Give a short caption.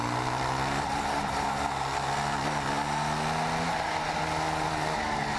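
Swissauto 250 two-stroke twin-cylinder kart engine at racing speed, heard onboard. Its note climbs in long pulls and falls sharply several times as the kart shifts and slows for corners.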